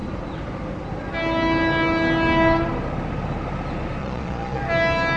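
WAG-9 electric locomotive's horn sounding two long steady blasts, the first about a second in and lasting about a second and a half, the second starting about four and a half seconds in and still sounding at the end, over the steady rumble of the approaching freight train.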